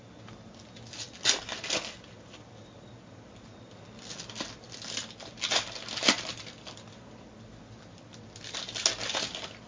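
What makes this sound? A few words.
foil wrapper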